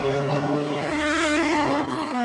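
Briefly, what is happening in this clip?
Car engines accelerating hard one after another, revving up in pitch as each car pulls away and passes.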